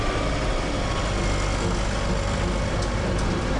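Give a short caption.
Ford compact tractor's diesel engine running steadily under load while it pulls a rotary cutter through grass, the cutter's blades spinning.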